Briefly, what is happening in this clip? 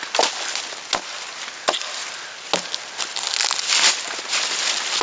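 An axe chopping into wood: about a dozen sharp blows at irregular intervals, with softer rustling and crunching between them.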